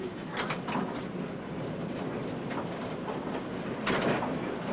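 Electric tram running along street track, heard from the driver's cab: a steady rumble of wheels on rail with occasional clicks and knocks, and a louder clatter about four seconds in.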